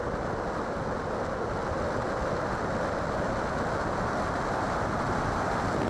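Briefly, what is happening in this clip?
A model plane's motor whines at a steady pitch.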